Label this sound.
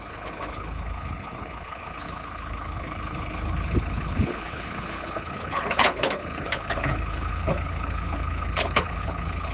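backhoe engine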